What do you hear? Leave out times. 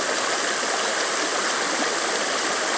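Creek water running steadily over a rocky bed.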